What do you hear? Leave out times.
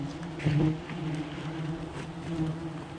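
German yellow jackets buzzing steadily in a swarm around their exposed paper nest. Scattered sharp clicks and rustles run through it as the comb is handled.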